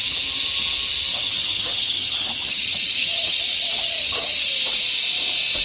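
Steady high-pitched drone of an insect chorus, with a slight drop in level about two and a half seconds in.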